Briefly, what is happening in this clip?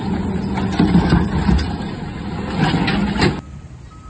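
Garbage truck's diesel engine revving up and down under load, with clanks and bangs from the trash and packer.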